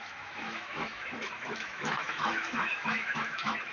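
Quick scratchy scraping strokes on the inner rubber of a truck tyre, being worked by hand around a cut. The strokes come irregularly at first, then faster at several a second from about halfway through.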